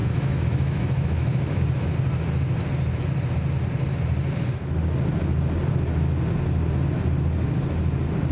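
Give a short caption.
Tour boat's engine running with a steady low drone, under a rush of wind on the microphone and water along the hull.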